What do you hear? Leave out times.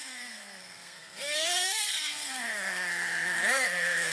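Radio-controlled cars driving hard, their motors rising and falling in pitch with each burst of throttle.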